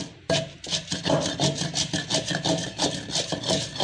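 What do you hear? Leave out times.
Wooden pestle grinding fresh coriander and mint leaves with green chillies in a clay mortar: a rapid, continuous rubbing and scraping of wood against the leaves and the clay bowl.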